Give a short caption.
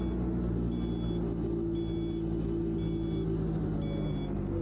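Helicopter tow tractor's engine running as it drives.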